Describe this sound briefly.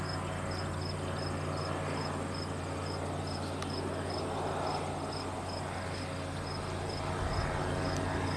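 Piper PA-28-180 Cherokee's Lycoming four-cylinder engine droning low and steady at reduced power on approach to land.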